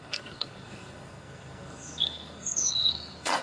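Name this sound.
air rifle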